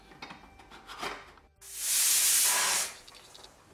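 Pressure cooker whistle: a sharp burst of escaping steam hissing for about a second, about two seconds in, after a few light clinks of metal.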